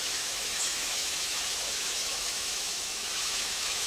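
Ground beef, butter and flour sizzling steadily in a skillet while being stirred with a wooden spoon: the flour is cooking into the fat to make the base of a gravy.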